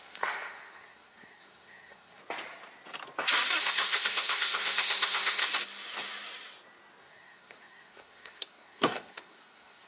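Toyota Corolla VVT-i four-cylinder gasoline engine cranked on its starter for about two seconds, an even rapid pulsing, to build pressure on a compression gauge in cylinder 4; it cuts off suddenly. A few light clicks come before it, and a sharp thump follows near the end.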